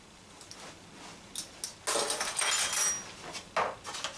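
Metal measuring spoon clinking and clattering against the stainless steel mixer bowl and the countertop for about a second, starting about two seconds in, with a bright ringing edge; a couple of light knocks follow near the end.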